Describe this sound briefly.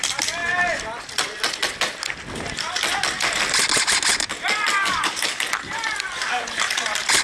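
Airsoft guns firing rapid full-auto bursts, a fast run of sharp clicks.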